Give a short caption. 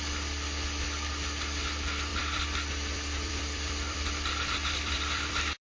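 Outboard motor of an open fishing panga running steadily at speed, with rushing wind and spray from the hull.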